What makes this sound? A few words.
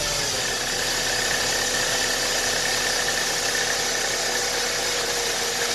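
car engine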